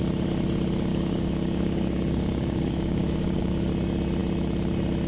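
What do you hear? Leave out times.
North American AT-6D's Pratt & Whitney R-1340 Wasp radial engine and propeller running steadily in flight, heard from inside the cockpit as an even, unchanging drone.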